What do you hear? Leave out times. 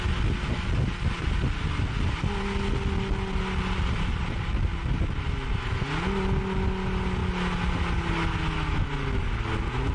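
Exhaust of a heavily tuned Ford Focus RS Mk2 with a GTX35 turbo and a turbocharged 2.5-litre five-cylinder, heard close up from the rear diffuser while driving at a steady cruise, with road and wind rumble.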